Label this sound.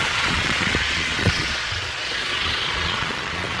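traffic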